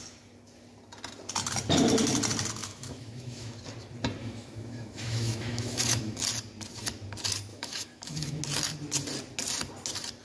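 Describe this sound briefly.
Steel spatula scraping moist soil out of a stainless-steel bowl and pressing it into a metal soil mould to compact it: irregular runs of scrapes and light knocks.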